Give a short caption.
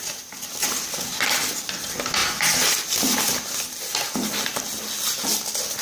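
A sheet of origami paper being folded and creased by hand against a wooden tabletop: faint, irregular rustles and small crackles of the paper.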